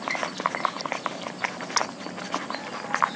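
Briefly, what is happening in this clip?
Young puppies nursing from their mother: a steady run of quick wet suckling and smacking clicks.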